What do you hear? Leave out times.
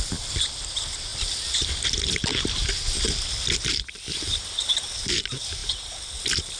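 Breaking surf churning and splashing around a waterproof camera held in the water, with several sharp splashes striking it at irregular moments. A woman laughs over the water noise.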